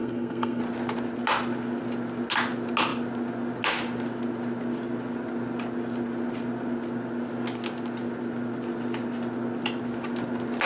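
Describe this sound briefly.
Sharp plastic clicks and snaps from an HP DV7 laptop's plastic screen bezel as it is pried off the display lid, its retaining clips letting go.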